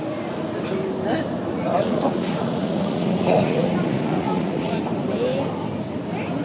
De Panne, Belgique - Local market
On a sunny saturday morning, the local market of De Panne. The sellers speak three languages : dutch, french and a local dialect called west-vlaams.